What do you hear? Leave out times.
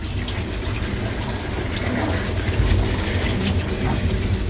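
Rinse water spraying steadily from a BatherBox bathing-system nozzle onto a small dog's wet coat in a grooming tub, the fresh-water rinse washing the shampoo out.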